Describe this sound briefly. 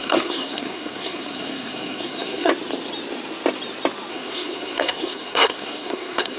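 Metal spatula scraping and clinking against a black iron kadhai while soap pieces are stirred in boiling water. Sharp single clinks come now and then.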